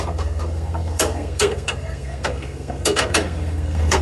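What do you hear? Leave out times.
Irregular metallic clicks and taps of hydraulic hose fittings being fitted to a control valve block and tightened with a spanner, over a steady low hum.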